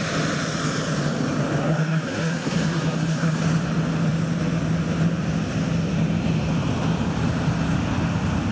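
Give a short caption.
Dassault Mirage 2000's single SNECMA M53 jet engine.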